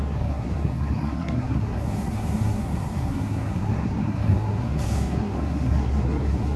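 Steady low rumble of city street traffic and idling heavy vehicles, with two short hisses of air, the longer one about one and a half seconds in and the other near the end, typical of a bus's air brakes.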